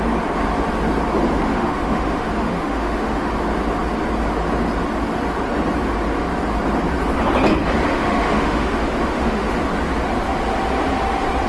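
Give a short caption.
Tokyo Metro 8000 series armature-chopper electric train running between stations, heard from inside the car: a steady rumble of wheels on rail with a constant high whine.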